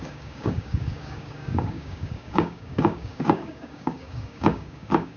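Kitchen knife chopping red onion on a cutting board: a few scattered knocks, then a steady run of sharp chops about two a second.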